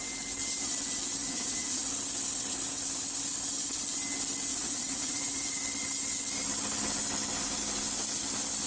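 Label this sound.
machinery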